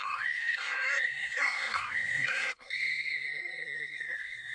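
A young boy screaming in a shrill, high-pitched voice: a string of wavering cries, a brief break about two and a half seconds in, then one long held scream that drops in pitch just before it stops.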